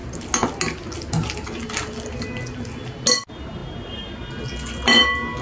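A metal spoon scrapes and clinks against a glass bowl as it mixes a thick chermoula spice paste, and a little water is poured into the bowl from a small glass. About four and a half seconds in, a sharp glass clink rings on for a moment.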